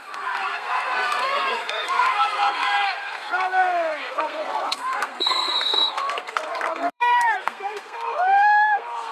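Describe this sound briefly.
Many voices on a football sideline shouting and calling out at once, overlapping throughout.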